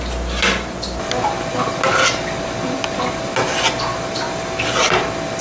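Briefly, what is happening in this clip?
Metal spoon knocking and scraping against an aluminium stockpot and a bowl while foam is skimmed off simmering soup.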